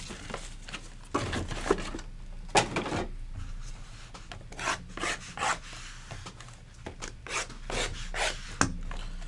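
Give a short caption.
Sealed trading-card hobby boxes being unwrapped and handled: plastic wrap tearing and crinkling, cardboard boxes rubbing and sliding, with a few sharp knocks as boxes are set down on the table.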